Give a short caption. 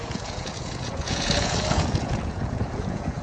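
Bicycle rolling over cracked asphalt: a steady rumble of tyre and wind noise on the microphone, with frequent clicks and knocks as the bike jolts over cracks.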